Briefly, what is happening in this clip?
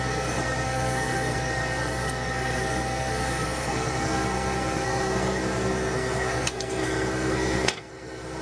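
Small benchtop metal lathe switched on and running at speed, a steady motor hum and whine as the workpiece spins in the chuck.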